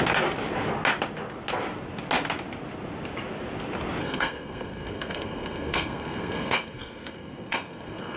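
Beech-wood fire crackling, with sharp irregular pops about once a second over a low hiss.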